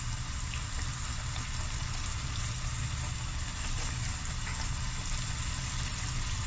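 Yeast-dough koesisters deep-frying in a pot of hot oil: a steady sizzle and crackle of bubbling oil, a little louder about three and a half seconds in as another piece of dough is lowered in.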